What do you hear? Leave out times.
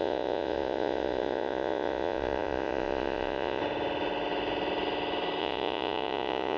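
Scale RC Bobcat T770 compact track loader model running: a steady engine drone.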